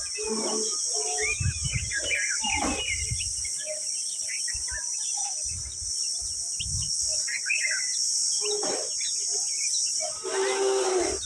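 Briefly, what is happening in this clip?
Small wild birds chirping on and off in the background over a steady high-pitched hiss.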